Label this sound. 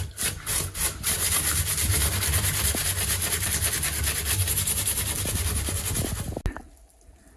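scrubbing brush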